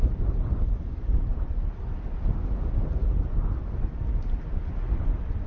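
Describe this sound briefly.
Aircraft sounds in three cuts. First comes a loud, deep rumble that stops abruptly. After a quiet stretch with a few knocks, an aircraft's engines swell to a loud, wavering run and cut off suddenly.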